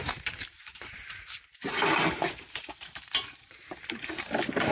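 Golf cart being tipped over onto its side on concrete: clattering, knocking and scraping of the body and frame, loudest about two seconds in.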